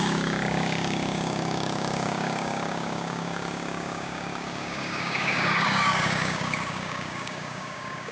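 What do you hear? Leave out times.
Engine and road noise from a moving vehicle.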